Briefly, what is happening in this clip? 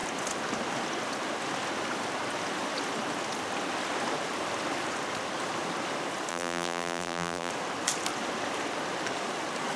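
Flooded river in fast flow, rushing water running steadily, with a few brief splashes or knocks now and then.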